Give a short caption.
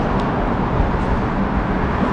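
Outdoor city ambience: steady road-traffic noise with a low rumble.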